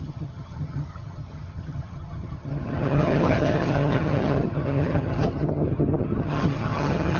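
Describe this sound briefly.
Wind buffeting the microphone.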